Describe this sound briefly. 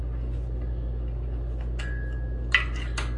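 Allen wrench turning a screw by hand into a desk's steel leg frame: light metallic clicks and scrapes at irregular intervals, a few with a brief ring, as the key is turned and reseated.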